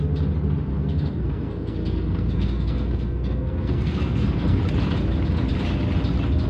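Cummins ISM diesel engine and ZF automatic transmission of a 2007 New Flyer D40LF city bus under way, heard inside the cabin: a steady low drone whose pitch climbs slowly, with road noise growing from about halfway through. Body panels and fittings rattle throughout.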